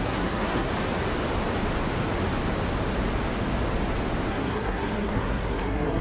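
Film-soundtrack ambience of a waterfall, an even rushing hiss. About five and a half seconds in it turns duller, with more low rumble.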